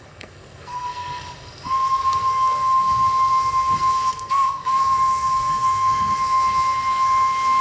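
Steam whistle of a 700 mm narrow-gauge Orenstein & Koppel steam locomotive: a short blast about a second in, then one long steady single-note blast with a brief waver near the middle.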